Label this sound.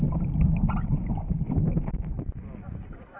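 water splashing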